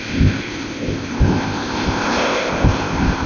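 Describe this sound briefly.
Small waves washing over a pebble beach, with wind gusting against the microphone.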